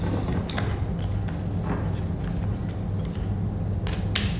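A deck of reading cards being handled and drawn: a few soft clicks and card snaps, the loudest about four seconds in, over a steady low hum.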